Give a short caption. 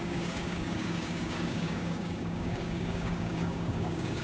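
A boat motor humming steadily under a rush of wind and choppy water.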